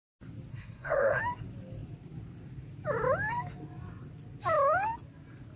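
A cat mewing three times, short calls about two seconds apart, each dipping and then rising in pitch.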